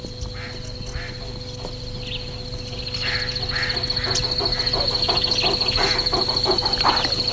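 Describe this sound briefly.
Horses' hooves clattering over stony ground in quick, dense runs.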